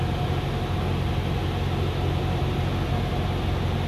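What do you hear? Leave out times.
Cessna 172's piston engine and propeller droning steadily, heard inside the cabin.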